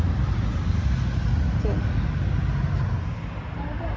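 Steady outdoor background noise, a low rumble with a faint hiss and no distinct events.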